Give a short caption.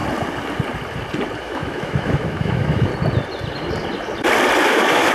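River water rushing over shallow riffles, a steady noisy flow.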